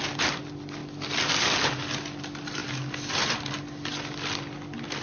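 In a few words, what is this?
plastic bag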